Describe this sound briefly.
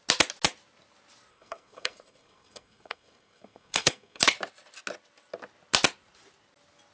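Pneumatic nail gun firing nails into wooden boards: about ten sharp shots at irregular intervals.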